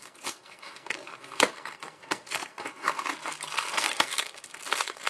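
Printed cardboard blind box being pried open by hand, its packaging crinkling and crackling in a run of small snaps. There is a sharp snap about one and a half seconds in, and the crinkling grows denser toward the end.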